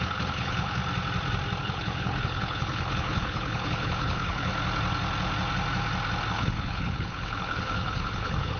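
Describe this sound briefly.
2008 Ford F-350's 6.4-litre Power Stroke V8 turbo-diesel idling steadily, through a 5-inch exhaust with the DPF and catalytic converter deleted.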